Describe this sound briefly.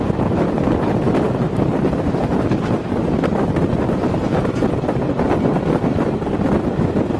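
Steady wind buffeting the microphone at the open window of a moving train carriage, mixed with the train's running noise.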